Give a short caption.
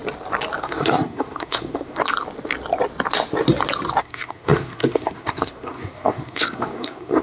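Close-miked chewing of rice and egg curry eaten by hand: a dense run of short, wet mouth clicks, with a few louder bites.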